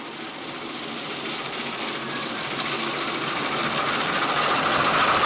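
A steady rushing, machine-like noise fading in and growing louder throughout.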